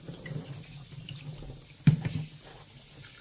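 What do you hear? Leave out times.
Cold tap water running over blanched broccoli in a plastic colander and splashing into a stainless steel kitchen sink, with a few sharp knocks along the way.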